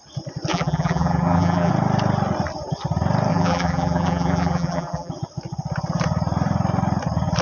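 Small motorcycle engine running as it is ridden, its note surging up and easing off every couple of seconds, with a few sharp clicks.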